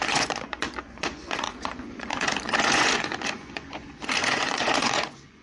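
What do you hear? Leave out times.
Slate pencils clattering against one another and the plastic tray as a hand stirs through the pile: a dense run of light clicks and rattles.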